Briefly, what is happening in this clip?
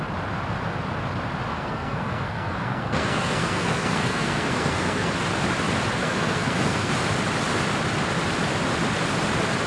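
Waterfall: a steady rush of falling water.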